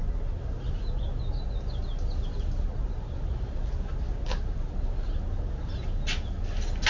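Outdoor background of faint bird chirping over a steady low rumble, with a few sharp clicks in the second half as small parts are handled at the outboard motor.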